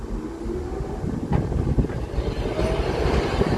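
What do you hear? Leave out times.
R46 subway train pulling out of the station and accelerating away.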